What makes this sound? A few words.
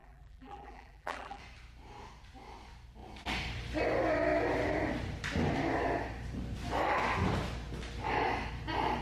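human voice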